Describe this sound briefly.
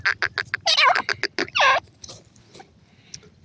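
Grey francolin (teetar) calling: a quick run of short sharp notes.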